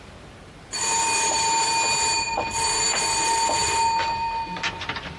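Electric doorbell ringing in two long rings with a short break between them. Light regular knocks come about twice a second under the ringing, and a few clicks follow it near the end.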